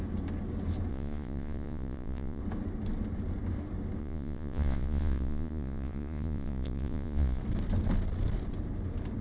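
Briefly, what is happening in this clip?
Engine and road rumble heard inside a moving car's cabin, steady throughout.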